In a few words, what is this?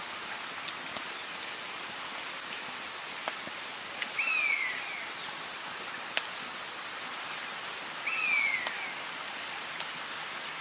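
bird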